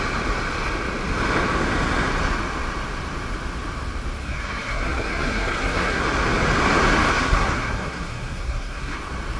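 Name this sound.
ocean waves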